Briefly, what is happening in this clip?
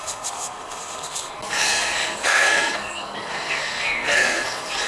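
Small birds chirping over a steady distant traffic drone.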